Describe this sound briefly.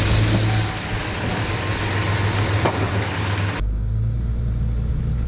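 Plow truck's engine droning steadily as heard inside the cab while plowing snow.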